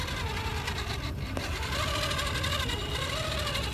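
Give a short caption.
Redcat Gen8 Axe RC rock crawler's electric motor and geared drivetrain whining under load as it climbs steep rock, the pitch wavering up and down with the throttle.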